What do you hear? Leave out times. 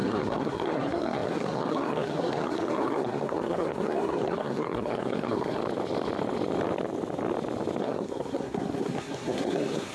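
Motorcycle on the move, heard from the rider's seat.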